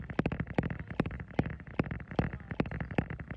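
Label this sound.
treadmill footsteps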